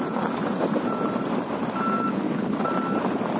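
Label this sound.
reversing alarm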